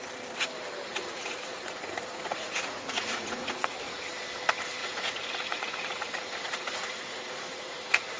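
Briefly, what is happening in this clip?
Fingers and a soft cloth rubbing over the leather shell of a pickelhaube helmet, with a few light clicks and taps against it.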